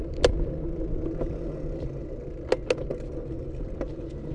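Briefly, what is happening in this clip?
A moving action camera's own rolling and handling noise.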